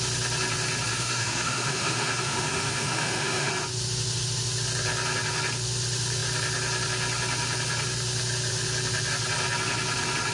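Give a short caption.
Grizzly 2x72 belt grinder running with an AEB-L stainless steel knife blank pressed against the belt on the flat platen: a steady grinding sound over the motor's hum, throwing sparks.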